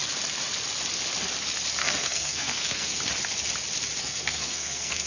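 Briefly muffled drumming of water on the camera, then a sudden switch to a steady hiss of rushing falling water, with a few faint ticks of drops or pebbles.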